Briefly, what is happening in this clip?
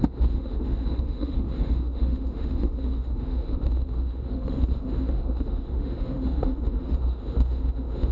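Mountain bike rolling over a rough dirt forest trail: a steady low wind rumble on the action camera's microphone, with frequent small knocks and rattles from the bike over the bumps.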